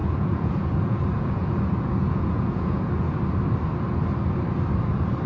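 Car wash machinery running with a steady, even rumble.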